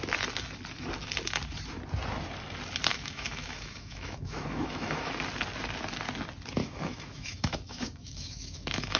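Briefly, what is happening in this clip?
Blocks of dyed gym chalk crushed and crumbled by hand: continuous crunching and crumbling with several sharp snaps as pieces break off.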